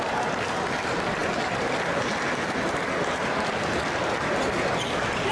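Spectators applauding a won point in a table tennis match, a steady patter of clapping. A single voice calls out, rising and falling, near the end.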